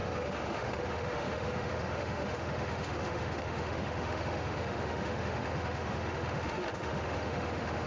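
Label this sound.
generator engine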